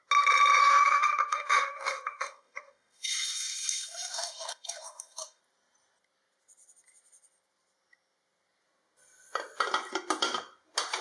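Soaked chickpeas tipped from a steel bowl into a Pigeon aluminium pressure cooker, clattering against the pot with a ringing metallic tone. Water is then poured in with a hiss. About nine and a half seconds in comes a run of small clinks and knocks, ending in one heavier knock as the cooker's lid is set on.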